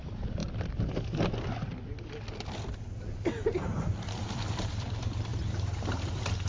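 Crinkling and rustling of a plastic fish weigh-in bag as it is handled and lowered into a plastic utility sink, with scattered clicks and knocks over a steady low hum. It opens with a loud burst of handling noise on the camera.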